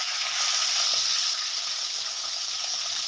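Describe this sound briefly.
Chicken pieces frying in hot oil in a wok.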